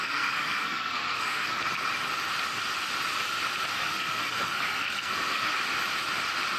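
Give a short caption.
Bicycle being ridden.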